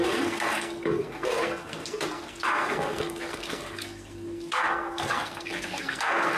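Liquid splashing and pouring as plastic jugs are dipped into and poured from a stainless steel cheese vat of curds and whey, in several separate pours. This is the curd-washing stage of Gouda making, where whey is drawn off and water is added to the curd.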